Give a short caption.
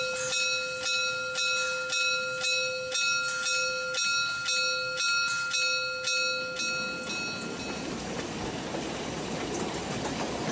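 Narrow-gauge steam locomotive 99 731 under way.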